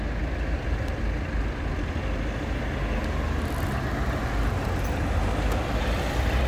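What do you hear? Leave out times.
Ride noise from a moving e-bike.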